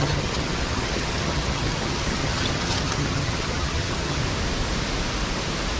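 Steady rushing of wind through the forest and across the microphone, with a sharp rustling knock of the camera being handled right at the start.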